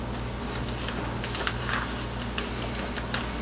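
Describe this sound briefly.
A baseball cap and its stabilizer sticker rustling and crinkling as hands press and smooth it flat into an embroidery hoop, in short scattered scrapes over a steady low hum.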